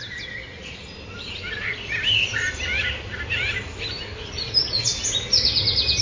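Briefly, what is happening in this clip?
Several birds singing and chirping, with rapid trills, over a faint low background rumble.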